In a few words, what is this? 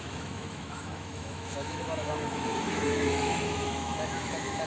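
traffic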